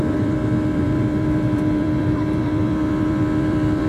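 Boeing 737-800's CFM56-7B jet engines at takeoff thrust, heard from inside the cabin over the wing: a loud, steady roar with a strong steady hum and several steady higher tones above it, as the jet rotates and lifts off the runway.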